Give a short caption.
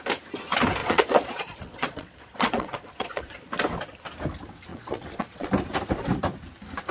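Animal calls.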